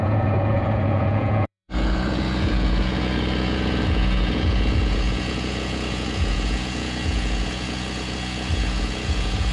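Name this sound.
chainsaw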